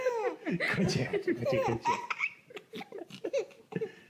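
A baby laughing in high-pitched bursts of giggles and belly laughs while being tickled, most of it in the first half, thinning out near the end.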